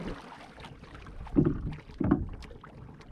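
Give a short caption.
Wooden paddle strokes splashing water beside a small outrigger canoe, with wind on the microphone.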